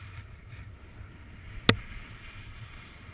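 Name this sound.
skis on snow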